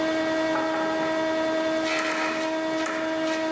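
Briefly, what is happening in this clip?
Combination planer-thicknesser running up to speed.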